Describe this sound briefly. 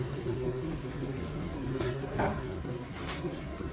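A gas wok burner running under a large wok of stir-fry.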